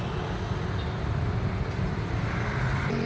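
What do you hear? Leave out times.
Busy street traffic: motorbike and car engines running and passing.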